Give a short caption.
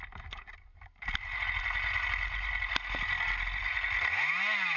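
Husqvarna 346XP two-stroke chainsaw.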